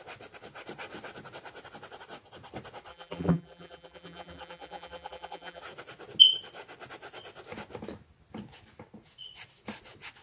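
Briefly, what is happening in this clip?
Paintbrush scrubbing acrylic paint across a canvas in stretches of scratchy back-and-forth strokes, with pauses between them.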